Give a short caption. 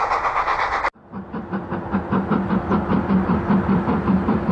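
GWR Manor class 4-6-0 steam locomotive 7828 Odney Manor working hard, its two-cylinder exhaust beating in an even rhythm that grows louder as it approaches.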